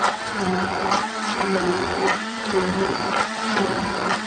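Electric hand-held stick blender running in a steel pot of cooked beetroot, pureeing it; its motor hum wavers in pitch as the blade works through the chunks. Sharp knocks come about once a second as the blender head bumps the pot.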